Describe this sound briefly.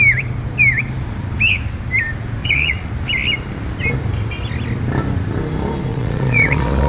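Clay-colored thrush calling.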